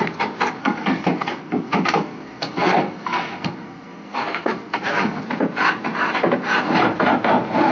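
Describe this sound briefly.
Plasterer's steel trowel scraping gypsum plaster on the wall and in the mixing bowl.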